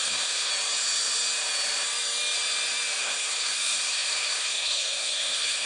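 Electric drill spinning a brass wire brush against an aluminium engine block, scrubbing off dirt and deposits. It starts suddenly and runs at one steady speed: a high whine over a scratchy hiss.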